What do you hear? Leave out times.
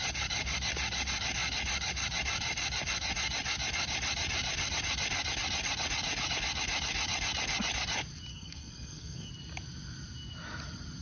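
Bamboo fire saw: a bamboo blade sawn rapidly back and forth across a notched bamboo tube, a dry rasping rub that grows louder and denser, working up friction heat for an ember.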